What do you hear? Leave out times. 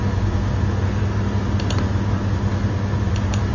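Scattered single and double clicks of a computer mouse, over a steady low electrical hum.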